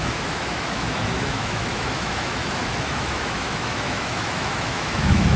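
Heavy rain pouring down in a steady hiss. About five seconds in, a deeper rumble swells as the approaching electric multiple-unit train nears.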